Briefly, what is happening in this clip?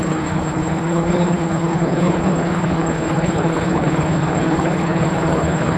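Quadcopter's electric motors and propellers whirring steadily, heard from the camera mounted on the craft.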